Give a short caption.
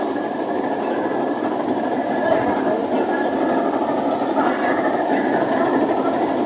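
Fire truck engine driving its water pump to feed the hoses.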